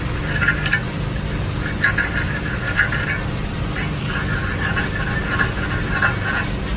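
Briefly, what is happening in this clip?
Thin hand file scraping over the barb of an 8 mm stainless-steel fish-spear point in repeated short strokes at an uneven pace, filing away rough edges to smooth the barb.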